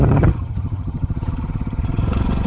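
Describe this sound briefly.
Adventure motorcycle engines running: the Yamaha Ténéré 660's single-cylinder engine idling while other bikes pull away up a dirt trail.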